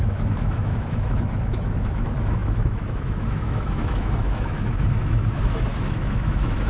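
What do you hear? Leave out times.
Mercury 90 outboard motor running at a steady cruising speed, with water rushing past the hull and wind on the microphone.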